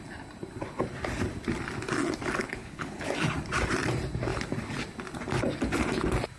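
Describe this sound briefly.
Cardboard camera box being handled and opened with leather-gloved hands: scrapes and rustles of card and glove leather, broken by a few sharp taps and clicks.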